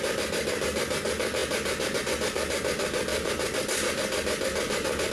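A steady rasping hiss with a rapid, fine pulsing to it, and one sharp click about three and a half seconds in.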